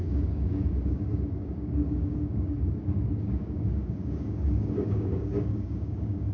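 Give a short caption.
MTR M-Train metro train running in a tunnel, heard from inside the car: a steady rumble of wheels on rail with a low motor hum and a few light clicks, as it comes into a station.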